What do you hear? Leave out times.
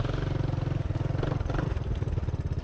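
Motorcycle engine running.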